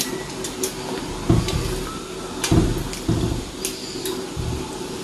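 A person chewing a mouthful of sweet paratha, with light crackles of the aluminium foil it rests on and four dull low thumps, the loudest about two and a half seconds in.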